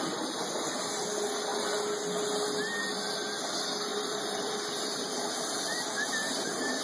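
Waterjet cutting machine running steadily as its high-pressure jet cuts through a clamped sheet, an even hiss of water spray. A faint steady tone sits under it from about one and a half seconds in to about six.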